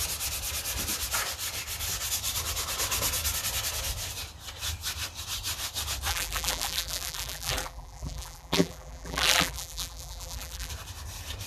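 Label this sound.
scrubbing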